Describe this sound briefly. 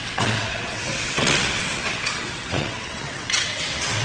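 Irregular thuds echoing in a large hall.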